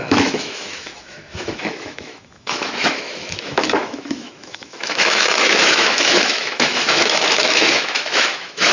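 Brown packing paper crinkling and rustling as it is handled in a cardboard box, with a few sharp knocks from the box. The rustling is loudest and most continuous for about three seconds starting some five seconds in.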